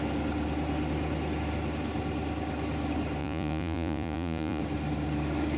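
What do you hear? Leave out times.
Alsthom diesel-electric locomotive no. 4218 working hard under acceleration, its engine giving a loud, steady drone heard from the cab side.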